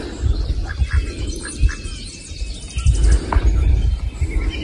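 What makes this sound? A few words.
birds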